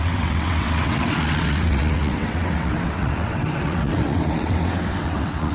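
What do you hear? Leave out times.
Road traffic.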